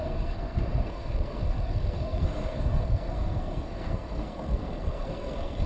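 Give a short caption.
Wind buffeting the camera microphone on a moving road bike, over the rolling noise of its tyres on the trail, with a steady hum.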